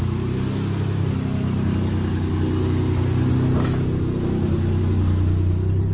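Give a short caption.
Drift truck's swapped-in Toyota 1JZ straight-six running loud at idle, its note wavering slightly, on an exhaust that is not yet finished.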